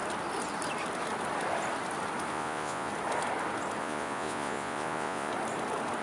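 Steady outdoor background noise with scattered faint small clicks: a squirrel cracking sunflower seed shells.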